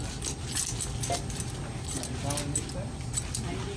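Irregular light clicks and jingles, several a second, with faint voices in the background.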